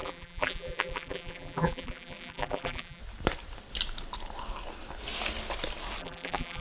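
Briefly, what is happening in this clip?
Close-miked biting and chewing of mini pizza.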